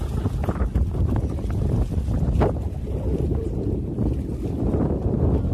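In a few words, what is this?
wind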